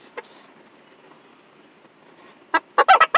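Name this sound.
chicken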